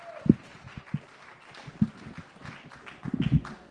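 Audience applause and clapping, with a few sharp thumps.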